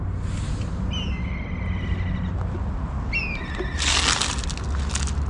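A bird calling outdoors: high whistled calls about every two seconds, each with a sharp upward start and then a held, wavering tone lasting about a second. A brief rustle or scuff comes just past the middle, over a steady low rumble of wind or surf.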